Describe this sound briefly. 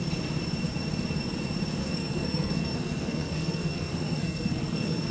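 Steady background ambience.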